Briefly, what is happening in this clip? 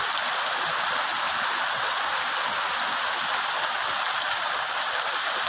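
Heavy rain falling steadily on leaves: a dense, even hiss with occasional sharper ticks of single drops.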